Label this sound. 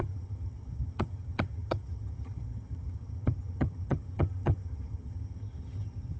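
beehive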